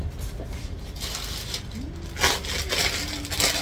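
Rustling and crinkling of garments being handled, in a short stretch about half a second in and a longer one from about halfway.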